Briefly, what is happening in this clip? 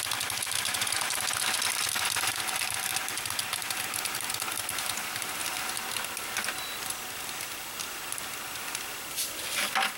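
Wet concrete mix sliding and pouring out of a tipped plastic bucket into a post hole: a gritty hiss packed with small clicks of gravel.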